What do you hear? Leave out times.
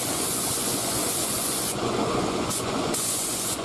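3M Performance HVLP spray gun spraying single-stage urethane paint: a steady hiss of air and atomised paint that breaks off briefly a few times between passes.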